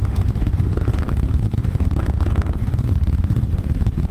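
Wind buffeting the microphone of a camera on a moving road bicycle: a steady, flickering low rumble.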